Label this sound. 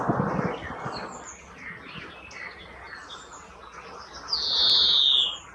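greenfinch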